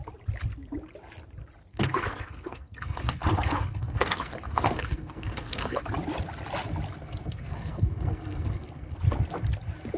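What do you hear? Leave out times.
Wet fishing net being hauled in over the side of a wooden outrigger boat: water splashing and dripping off the mesh.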